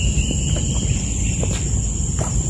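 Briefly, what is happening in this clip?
Outdoor nature ambience: a steady high-pitched insect drone, with a low rumble underneath.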